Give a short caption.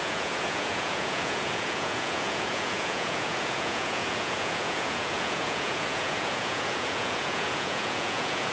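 A waterfall and the fast-flowing stream below it rushing over rocks: a steady, unbroken roar of white water.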